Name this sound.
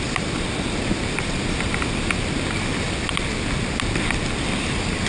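camera housing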